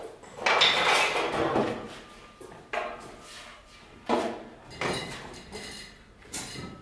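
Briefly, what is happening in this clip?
A large wooden board being picked up, handled and set down on a table: a string of wooden knocks and clatters.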